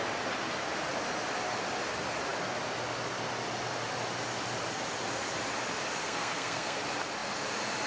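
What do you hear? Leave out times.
Electric model trains running on the layout's track: a steady rumbling whir of wheels and motors.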